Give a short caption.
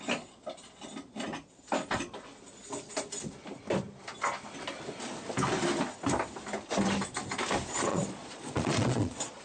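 Irregular knocks, creaks and rustles of someone moving about a wood-panelled cabin with a backpack.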